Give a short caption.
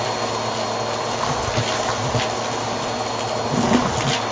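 Bissell vacuum running with its bare hose end over cluttered carpet: a steady suction rush with a faint high whine, broken by a few sharp clicks and rattles as small debris is pulled up the hose.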